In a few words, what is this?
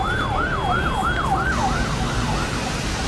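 siren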